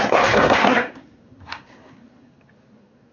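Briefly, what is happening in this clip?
Plastic sport stacking cups clattering on a stacking mat as they are rapidly stacked up into pyramids and brought back down.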